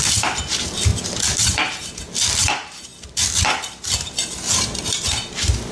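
Chef knife shaving the soft husk off a young coconut on a wooden cutting board: short scraping, chopping strokes at an uneven pace, with a brief pause about halfway through.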